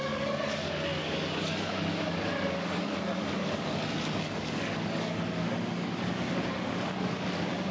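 Several racing trucks' diesel engines running hard at speed, a steady dense engine sound with a slightly wavering pitch.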